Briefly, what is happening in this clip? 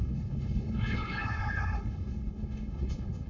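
Wet Maine Coon cat meowing in protest while being shampooed.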